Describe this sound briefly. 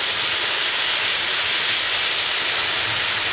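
Steam locomotive No. 340 'Frederick North', a 1945 Stephenson-built 0-6-0, hissing loudly with escaping steam.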